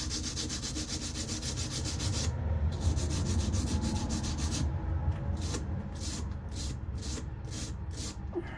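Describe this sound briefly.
Sandpaper rubbed back and forth by hand along the steel blade of a KA-BAR knife, stripping the black finish off it. The strokes are quick and rhythmic.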